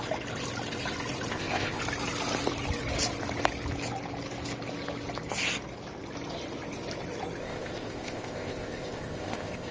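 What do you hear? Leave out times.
Water trickling and splashing steadily as it spills over the stacked-rock ledges of a small backyard waterfall into its pond.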